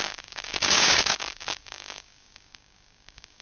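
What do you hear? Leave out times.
Crackling radio static from an analogue FPV video receiver.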